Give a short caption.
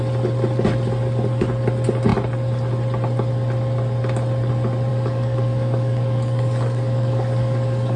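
Pork deep-frying in hot oil in a lidded stainless saucepan: continuous crackling and spitting.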